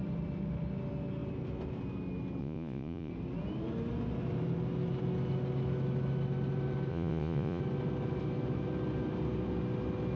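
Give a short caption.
MAN NL 273 T3 LPG city bus's gas engine running under way, its tone sliding slowly up and down.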